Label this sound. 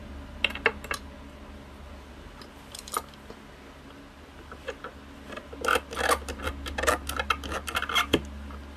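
utility knife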